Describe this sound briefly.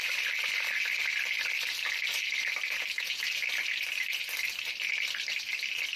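Curry leaves hit hot oil in an aluminium kadai and sizzle and crackle sharply.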